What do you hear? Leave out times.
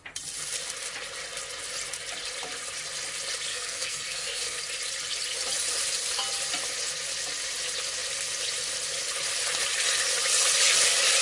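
Pieces of wet, freshly boiled lamb sizzling in hot olive oil in a stainless steel pot.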